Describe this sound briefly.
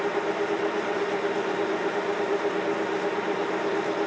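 1952 Monarch Series 60 engine lathe running with its power compound feed engaged, driving the compound slide: a steady hum of motor and gearing with several steady tones.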